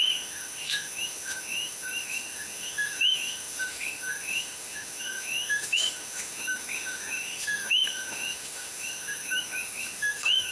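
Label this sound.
frogs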